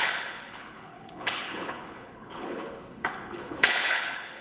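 Small metal hand tool tapping on a thin brass qeej reed as the reed is worked for its bamboo pipe: four sharp taps, the first and last loudest, each ringing and fading away.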